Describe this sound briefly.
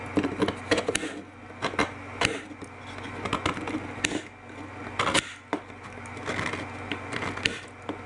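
Knife blade scraping and prying around a siliconed-in solar panel in the plastic cap of a solar post light: irregular clicks, scrapes and knocks, over a steady low hum.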